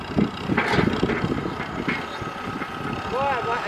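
Farm tractor with a front dozer blade running as it drives closer over stubble, its engine noise mixed with frequent light rattles and knocks, and people's voices over it.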